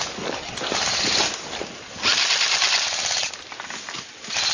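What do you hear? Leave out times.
Airsoft rifles firing full-auto, a rapid rattle of shots in several bursts.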